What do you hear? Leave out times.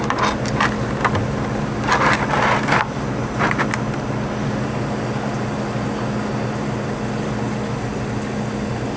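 Bubble waffles being handled and slipped into kraft-paper cones in metal stands: short bursts of paper rustling and light knocks, several times, over a steady low machine hum.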